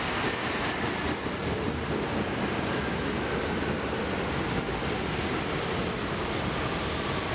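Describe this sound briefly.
R46 subway train arriving and braking into a station. Its traction motors whine in a single tone that falls slowly from high to low as the train slows, over a steady loud rumble of wheels on rail.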